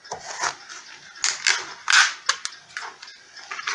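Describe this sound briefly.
A table knife cutting a slice of no-bake lime pie: scattered scrapes and crunches as the blade goes through the graham cracker crust and scrapes the foil pie pan.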